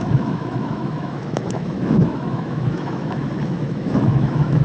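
Low, uneven underwater rumble of moving water against a submerged camera, with a few short, sharp clicks about one and a half to two seconds in.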